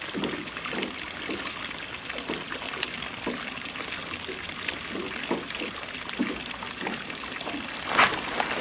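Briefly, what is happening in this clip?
Water trickling and dripping with many small irregular plops over a steady hiss.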